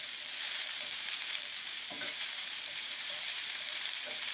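Sliced bell peppers and onions sizzling in olive oil in a hot grill pan, with a steady hiss. Tongs tap against the pan a few times as the strips are turned, once about two seconds in and again near the end.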